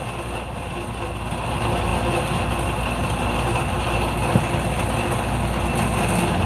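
Steady mechanical hum with a few faint clicks.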